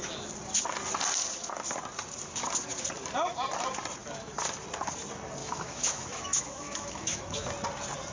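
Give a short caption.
Indistinct talk from players and onlookers, with scattered sharp knocks of the paddleball being hit with paddles and bouncing off the wall and concrete court.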